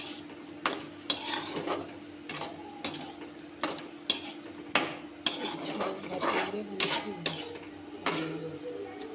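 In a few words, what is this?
spatula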